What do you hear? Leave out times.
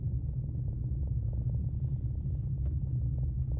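Road noise inside a moving car.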